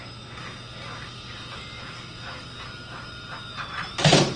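Small electric motor of a steel-ball marble machine prototype starting up near the end: a rising whine, then a loud burst of noise as it runs too hard. Faint regular ticking, about three or four a second, comes before it.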